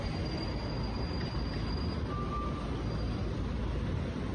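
Loud, steady city street noise, a low rumble of traffic, that cuts off abruptly near the end.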